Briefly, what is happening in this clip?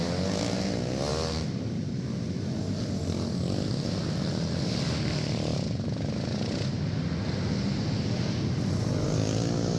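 Several sport ATVs (quads) racing around an indoor dirt track, their engines revving up and down again and again as the machines pass and accelerate out of the turns, with an overlapping drone from the quads further around the track.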